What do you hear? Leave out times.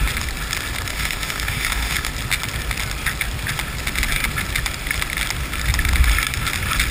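Dog sled runners sliding over packed snow: a steady hiss and low rumble with some wind on the microphone, and a few brief louder bumps.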